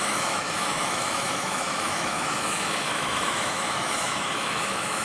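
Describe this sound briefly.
Hand-held propane torch burning with a steady, even hiss. Its flame is heating a metal part to expand its bore for a shrink fit.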